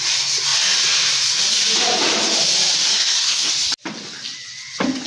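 A broom scratching steadily across a hard tiled floor. It cuts off abruptly about three and a half seconds in, leaving quieter room noise with a single knock near the end.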